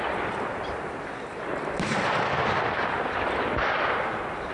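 Aerial firework shells bursting: one sharp bang about two seconds in and a smaller one just before four seconds, each followed by a long fading tail of noise.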